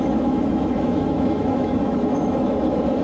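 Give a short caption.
SMRT C151 metro train running at steady speed on elevated track, heard from inside the passenger car: a continuous rumble of wheels on rail with steady motor tones.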